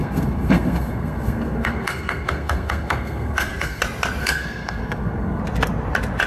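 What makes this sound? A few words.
metal tools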